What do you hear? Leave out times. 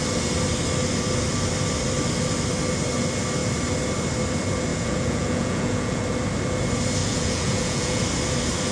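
Steady mechanical drone of running machinery, a constant hiss with several fixed whining tones.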